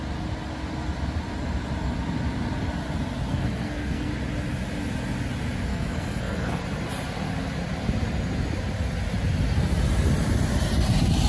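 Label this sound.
bus engine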